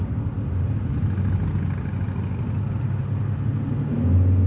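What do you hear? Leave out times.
Engine and road noise inside a car's cabin: a steady low rumble while the car drives slowly in traffic.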